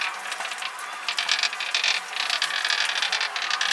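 Whiteboard marker writing numbers on a whiteboard: a run of short scratchy strokes with brief pauses between them.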